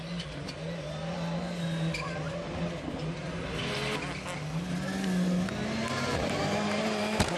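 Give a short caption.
Rallycross Supercars racing past at full throttle, their engine notes stepping up and dropping with each gear change.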